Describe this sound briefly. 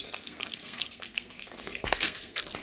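Cats lapping and licking liquid food from a bowl: a fast, quiet stream of small wet licking clicks.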